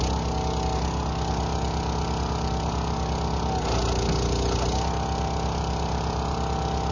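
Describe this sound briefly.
County Line 25-ton log splitter's gas engine running steadily.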